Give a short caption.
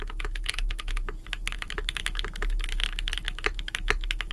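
Typing on a Mode65 custom mechanical keyboard with lubed Marshmallow switches, a POM plate and GMK keycaps: a dense, continuous run of keystrokes.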